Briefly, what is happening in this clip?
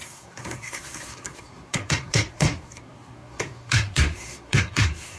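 Many light, sharp taps seating walnut kumiko strips into a lattice, in quick uneven runs of a few at a time.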